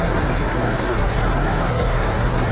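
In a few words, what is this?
street traffic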